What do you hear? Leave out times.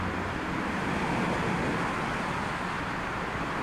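A twin-engine widebody airliner's jet engines on short final, heard as a steady rushing noise mixed with gusty storm wind on the microphone.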